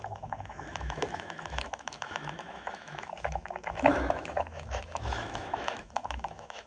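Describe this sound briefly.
ASMR wet mouth sounds, rapid lip smacks and tongue clicks made close to a microphone, played back through a Nintendo Switch's small speaker.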